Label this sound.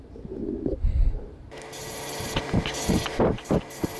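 airbrush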